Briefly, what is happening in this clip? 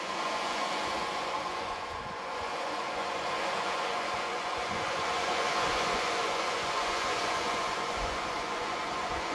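Large frame drum held flat and tilted like an ocean drum, giving a continuous rushing wash with a faint ringing hum from the drumhead and no separate beats.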